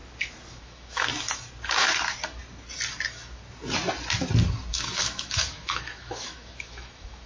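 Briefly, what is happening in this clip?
Packaging being rummaged through and handled while the cooler's box is searched for its manual.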